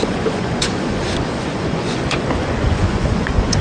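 Steady outdoor background hiss with a few light, scattered clicks and taps; the sharpest comes a little past two seconds in.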